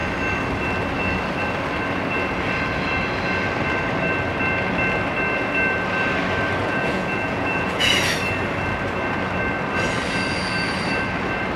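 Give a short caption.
A very slow-moving intermodal freight train rolling by with a steady rumble and a steady high-pitched wheel squeal. Now and then there is a short clank or screech.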